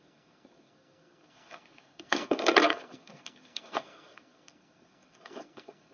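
Hard objects knocking and clattering on a wooden workbench: a brief burst of clatter about two seconds in, then a few single knocks.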